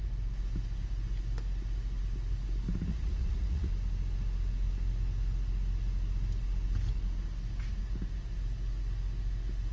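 Steady low rumble inside a Honda Pilot's cabin, with a few faint clicks.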